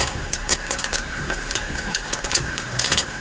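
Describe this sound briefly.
A metal spoon clicks and scrapes on a wire oven rack, and pieces of fried fish drop into a stainless steel bowl, giving irregular light metallic clinks and taps.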